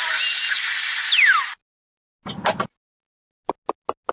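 Router motor whining up to speed and running for under two seconds, then cut off abruptly. Later come a short clatter and a run of light ticks, about five a second, each a little higher in pitch than the last.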